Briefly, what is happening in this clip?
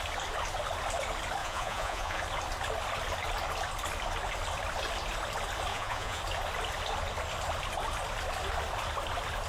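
Chalk stream flowing and trickling, a steady rush of water with fine splashing detail over a low steady rumble.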